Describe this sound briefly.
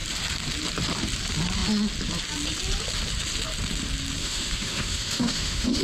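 Chopped tomatoes sizzling steadily in a pan over an open wood fire.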